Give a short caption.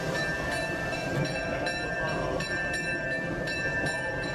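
Cab of a narrow-gauge steam locomotive under way.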